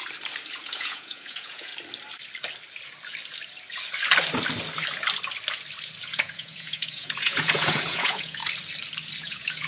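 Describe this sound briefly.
Water running from a tap onto peeled cassava roots in a metal basin as they are rubbed clean by hand, with splashing and a few louder knocks as the roots are handled.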